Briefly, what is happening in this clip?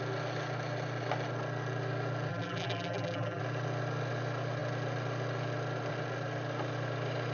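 Drill press motor running steadily.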